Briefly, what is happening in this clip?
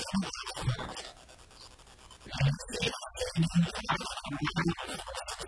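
A priest's voice speaking faintly into a lectern microphone, with short pauses.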